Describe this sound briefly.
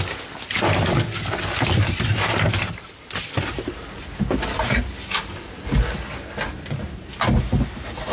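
Irregular knocks, clunks and handling noises of gear and wood being moved about in a small wooden room, over a low rumble.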